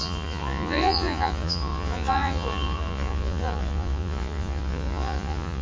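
Several people's voices talking and calling out, over a steady low rumble.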